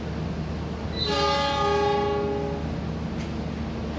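Diesel locomotive horn sounding once, a steady chord-like blast of about a second and a half starting a little over a second in, over a steady low rumble.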